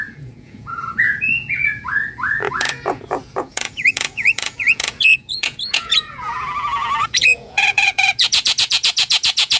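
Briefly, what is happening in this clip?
Common myna calling close up.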